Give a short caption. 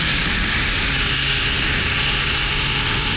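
1998 Suzuki GSX-R600 SRAD's inline-four engine running at a cruise over a steady rush of wind noise.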